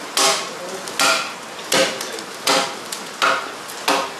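Axe chopping the butt end of a Kitayama cedar log, shaping it: six evenly spaced blows about three-quarters of a second apart, each a sharp chop with a short ringing tail.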